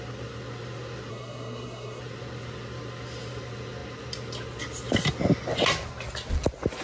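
Steady low hum, then a quick run of sharp knocks and clatters about four and a half seconds in, as things are handled at a bathroom counter.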